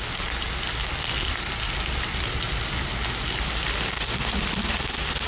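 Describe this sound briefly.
Small whole flour-dredged fish frying in oil in a round pan.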